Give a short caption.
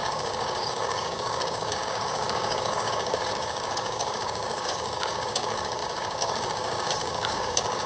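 Film projector running with a steady mechanical whirr and clatter, over scattered crackling clicks from the old film.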